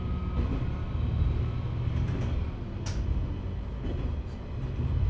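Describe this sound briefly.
KiHa 120 diesel railcar running, heard from on board.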